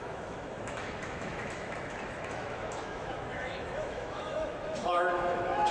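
Indoor arena crowd murmur, a steady hum of many distant voices, with a few faint clicks. About four and a half seconds in, a single voice calls out loudly over it.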